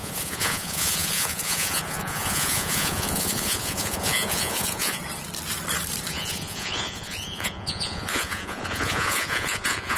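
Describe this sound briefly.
Plastic packaging crackling and rustling as a replacement console-lid hinge part is unwrapped by hand, with irregular clicks and light knocks as the pieces are handled.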